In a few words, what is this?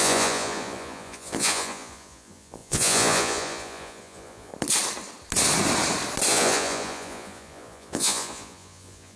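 fireworks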